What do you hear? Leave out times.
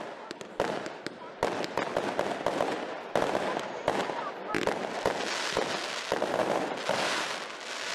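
Professional aerial fireworks display.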